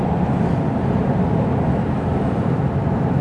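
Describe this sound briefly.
Steady, unbroken vehicle rumble, even in level throughout, with no distinct events.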